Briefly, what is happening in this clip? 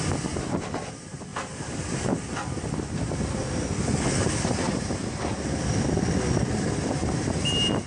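Takeuchi TB290 compact excavator's diesel engine running with occasional knocks as the machine works.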